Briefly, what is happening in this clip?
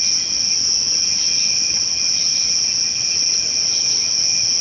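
A chorus of night insects, crickets, trilling without a break in one steady high-pitched drone.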